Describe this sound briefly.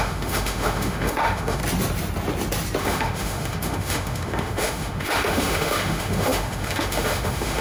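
Cardboard box being opened and handled: scattered rustles, flap tugs and small knocks.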